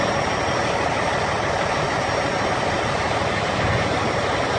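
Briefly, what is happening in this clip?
Steady diesel engine and fan noise.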